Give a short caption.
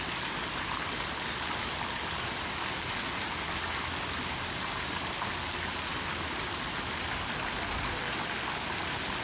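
Steady hiss of running and splashing water from garden fountain jets and cascades.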